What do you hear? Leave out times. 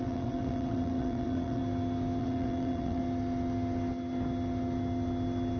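Mi-8MTV-1 helicopter's twin turboshaft engines and main rotor running steadily in a hover, heard inside the cabin with the side door open: a loud steady drone with a constant whine on top.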